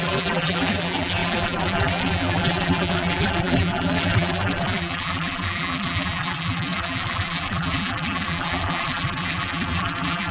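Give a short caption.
John Deere tractor engine and a trailed three-row sugar beet harvester running steadily as they lift beet.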